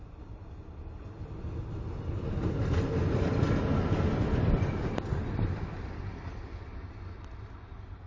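Krupp-built BB304-class diesel-hydraulic locomotive BB30402 passing close by on the adjacent track. Its engine rumble and running noise build to a peak about three and a half to four and a half seconds in, then fade as it moves away.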